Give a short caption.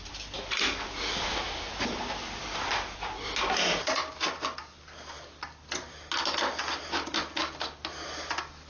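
Metal hand tools at work on bolts: a socket on a T-bar wrench clinking onto and turning the bolts, with irregular sharp metallic clicks and short scrapes.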